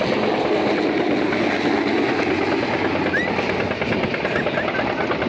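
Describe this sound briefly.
Cobra attack helicopter flying a low pass.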